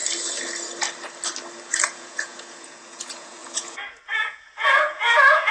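Water splashing and slapping as sea lions scramble at the pool edge, with a faint steady hum behind. From about five seconds in, sea lions barking, in loud, rapid repeated honking calls.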